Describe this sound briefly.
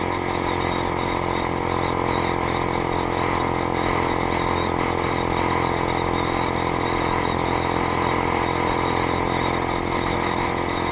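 2012 Yamaha YZF-R15's 150 cc single-cylinder engine, breathing through a Two Brothers Racing aftermarket exhaust, running at a steady cruising speed under wind and road noise.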